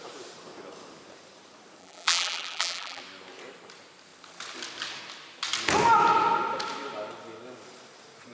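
Kendo bout: two sharp, echoing cracks of bamboo shinai or stamping feet on the wooden floor a couple of seconds in, a few lighter clacks, then a sharp crack followed by a long kiai shout that rises in pitch and holds for about a second, the loudest sound, as the fighters clash and close in.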